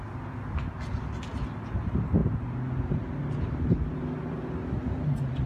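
A motor vehicle's engine running, a low steady hum that steps up in pitch and gets stronger near the end. Two dull knocks come in the middle.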